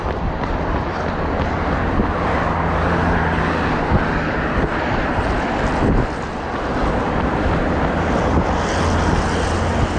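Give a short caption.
Motor vehicle engine running with steady road and tyre noise, the low engine hum shifting in pitch a few times.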